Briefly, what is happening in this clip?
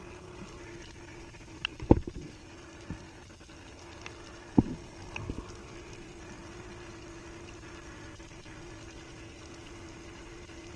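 Muffled underwater ambience: a steady hiss with a faint hum, broken by a few sharp clicks and knocks.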